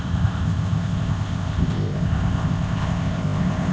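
Steady low mechanical hum of a running machine.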